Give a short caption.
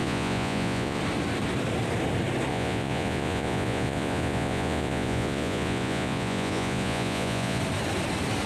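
A belt press machine running: a loud, steady, even rushing noise with a low hum and no distinct rhythm or tone.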